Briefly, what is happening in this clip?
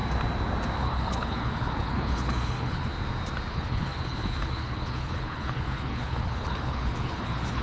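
Steady rumble of road traffic, with a faint steady high whine and scattered small ticks over it.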